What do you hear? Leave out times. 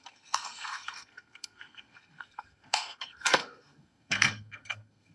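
Plastic toy train engine and tender being handled and set down on a table: irregular clicks, knocks and scuffs.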